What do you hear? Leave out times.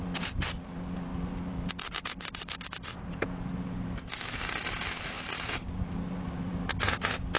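Wire-feed welder tack-welding steel unistrut channel.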